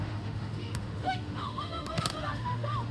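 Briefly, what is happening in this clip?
Scattered distant voices and calls with sharp knocks and clicks throughout, over a low steady hum.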